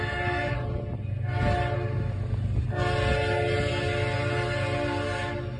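CSX diesel locomotive's air horn blowing: a long blast ends about half a second in, a short toot follows, then another long blast from about halfway that stops just before the end, the pattern of a locomotive sounding for a grade crossing. The locomotive's diesel engine rumbles underneath.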